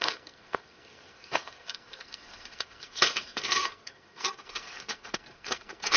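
Thin titanium panels of a Bush Box XL Titanium folding stove clicking and clinking against each other as they are slotted together by hand. A few scattered light clicks come first, then a busier run of metallic clinks in the second half.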